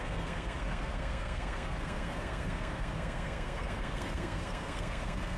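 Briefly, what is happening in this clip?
Steady drone of construction machinery.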